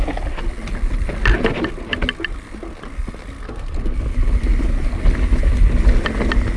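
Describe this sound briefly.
Pivot Switchblade mountain bike rolling fast down a dirt singletrack: tyres running over dirt and stones, with irregular knocks and rattles from the bike over bumps and a low rumble of wind and vibration on the camera microphone.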